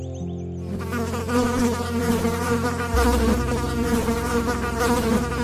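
A flying insect buzzing close by, starting about half a second in, its pitch wavering, over steady held background notes.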